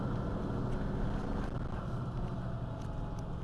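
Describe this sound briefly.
Mercedes-Benz Citaro G articulated bus's rear-mounted engine idling with a steady low note.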